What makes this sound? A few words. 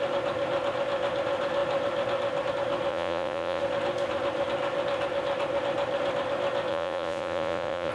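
milling machine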